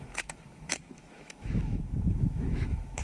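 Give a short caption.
ASG Scorpion EVO airsoft electric gun firing: a few single shots.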